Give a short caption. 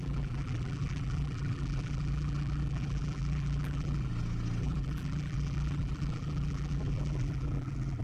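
Cruise boat's engine running with a steady low drone, with a steady hiss of wind and water on top.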